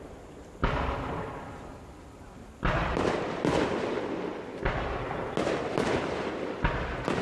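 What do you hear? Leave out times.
Aerial firework shells bursting: a deep bang dying away.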